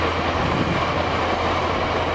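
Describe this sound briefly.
Passenger train passing, led by two VIA Rail EMD F40PH-2 diesel locomotives.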